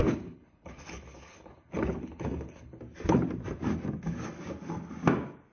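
Plywood panel of a homemade wooden box being slid and pushed shut: a run of wooden scraping strokes broken by knocks, the last and loudest knock about five seconds in.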